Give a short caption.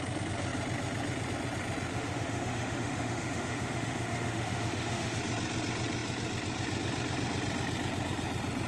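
Two Alco diesel locomotives working under load, their engines making a steady, loud rumble as they approach and pass directly beneath the listener.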